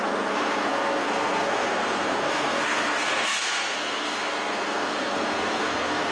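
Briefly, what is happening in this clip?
PVC hot-and-cold mixer machine running: a steady mechanical hum with a held tone, broken by several sudden rushes of hiss.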